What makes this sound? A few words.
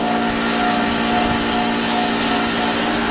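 air conditioner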